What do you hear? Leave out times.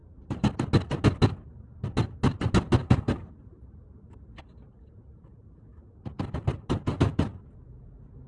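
A cordless power driver sinking screws into the timber roof frame.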